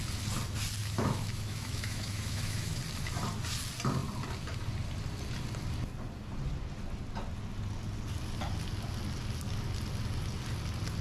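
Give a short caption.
Meat and vegetables sizzling as they are stir-fried in a carbon-steel wok over a gas flame, with chopsticks knocking against the wok now and then over a steady low hum.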